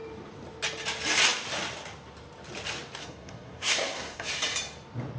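Metal parts being handled in a workshop: two bursts of clattering and scraping, about a second in and again about four seconds in, with a few lighter clicks between.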